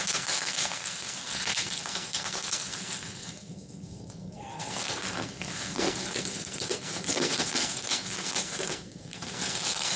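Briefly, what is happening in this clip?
Bubble-wrap packaging being crumpled, cut and pulled off a vacuum cleaner: irregular crinkling and crackling.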